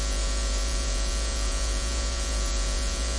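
Steady electrical mains hum on the recording: a constant low buzz with no other sound beside it.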